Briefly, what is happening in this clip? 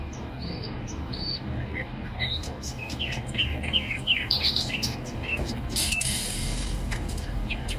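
Many birds chirping, trilling and whistling over one another.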